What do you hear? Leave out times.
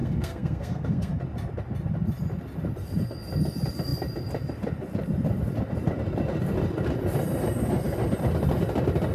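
Metra bilevel commuter coaches rolling past close by.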